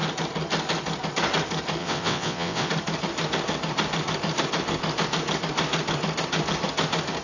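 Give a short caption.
CNY E900 portable embroidery machine stitching a design, its needle bar hammering out a fast, even run of stitches. This is a test run after a mainboard replacement.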